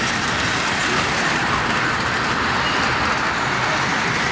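Model train, a steam locomotive pulling freight cars and a caboose, running along elevated track: a steady whirring rumble of motor and wheels that swells in the middle as the train passes close, then eases off.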